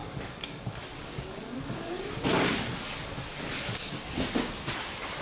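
Inside an ED4M electric train carriage: a steady background noise with scattered clattering knocks, the loudest a sharp clunk about two seconds in.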